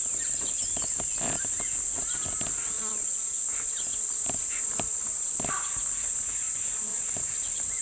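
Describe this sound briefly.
Steady, high-pitched drone of insects in the bush.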